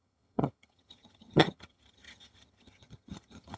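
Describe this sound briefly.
Dry round biscuits snapped and crushed by hand in a ceramic bowl.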